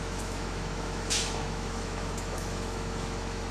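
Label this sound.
room hum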